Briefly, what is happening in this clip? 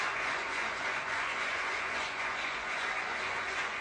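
Audience applauding.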